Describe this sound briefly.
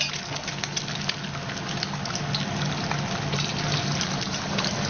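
Eggs frying in hot oil in a wok: a steady sizzle full of sharp crackles and pops over a low hum.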